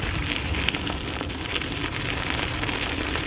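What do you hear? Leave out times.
Dog scooter's tyres rolling over a dirt trail behind two running sled dogs: a steady crackling hiss with a few sharp clicks.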